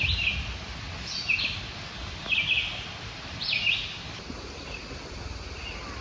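A songbird singing in woodland: short, high phrases repeated about once a second, four clear ones and then a few fainter ones, over a faint steady background hiss.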